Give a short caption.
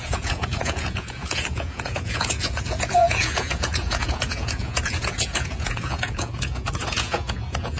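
Golden snub-nosed monkey chewing a peeled mandarin orange: a fast, irregular run of smacking clicks over a low steady rumble.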